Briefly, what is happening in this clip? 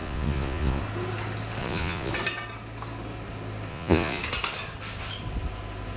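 Excavator engine running steadily while its bucket knocks against and breaks a concrete water tank.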